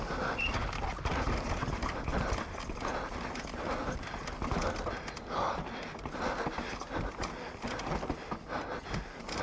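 Mountain bike ridden fast down a dry dirt trail: tyres rumbling and crunching over the ground, with a constant clatter of knocks and rattles from the bike as it hits bumps and roots.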